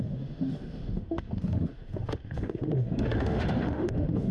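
Underwater rumble and bubbling from a scuba diver's exhaled air, heard through a GoPro in the water. There is a louder, brighter gush of bubbles from about three seconds in, with a few small knocks.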